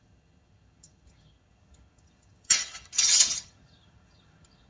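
A metal kitchen utensil clattering against a ceramic mixing bowl, about two and a half seconds in: a sharp clank, then a longer rattle about half a second later.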